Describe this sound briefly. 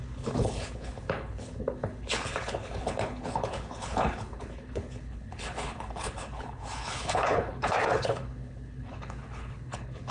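Pages of a paper booklet being turned and handled: repeated uneven rustles and flaps of paper.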